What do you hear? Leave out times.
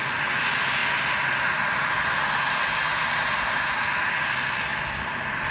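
Radio-controlled scale model helicopter, a BK 117 replica, in flight: a steady high-pitched whine of its motor and rotors.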